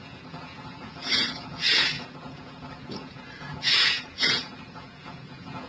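Low, steady hum inside a Schindler elevator car travelling down, with four short breathy hisses close to the microphone in two pairs, the first pair about a second in and the second pair about four seconds in.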